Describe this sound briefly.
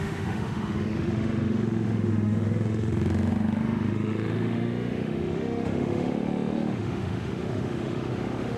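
Busy street traffic: motorcycles and cars passing close by in a continuous stream.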